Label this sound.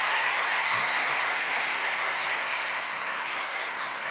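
applause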